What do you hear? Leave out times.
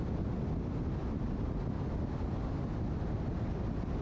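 Steady road and wind noise of a car travelling at highway speed: an even low rumble with hiss, unchanging throughout.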